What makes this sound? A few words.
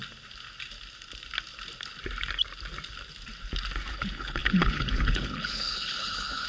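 scuba regulator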